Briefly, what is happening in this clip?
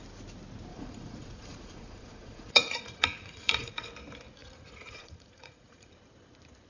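A metal spoon stirs a thick mix of chicken, potato chunks and yogurt in a glass bowl.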